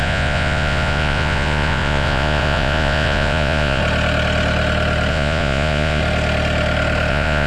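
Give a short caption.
2005 Komatsu D21A-8 bulldozer's diesel engine idling steadily, heard close up at the open engine bay.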